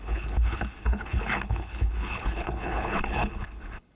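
Wind buffeting the microphone of a camera mounted on a downhill mountain bike as it rides over rough dirt and rocks, with sharp clacks and rattles from the bike over bumps. It cuts off suddenly at the end.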